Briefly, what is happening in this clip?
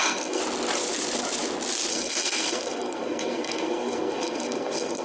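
A few sharp clinks and knocks of small kitchen tools set down on a wooden work table.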